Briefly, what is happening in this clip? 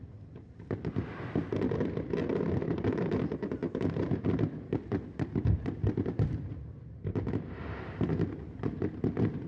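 Aerial firework shells bursting in quick succession, a dense run of sharp bangs and pops.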